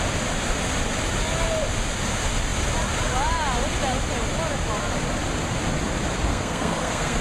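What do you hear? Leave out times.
Ocean surf breaking over a rock ledge and pouring into a rock pool: a steady, unbroken rush of crashing waves and cascading white water.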